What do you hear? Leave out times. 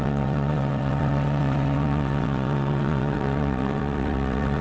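Boat engine running steadily at constant speed with the boat underway.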